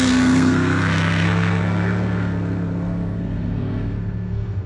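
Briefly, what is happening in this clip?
Off-road desert race vehicles driving past at speed, their engines revving up and down through gear changes in several swells, over a steady low engine hum.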